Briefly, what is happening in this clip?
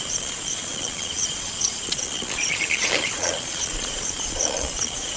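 Insects chirping steadily.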